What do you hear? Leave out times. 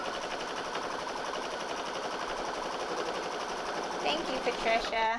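Brother Innov-is embroidery machine stitching.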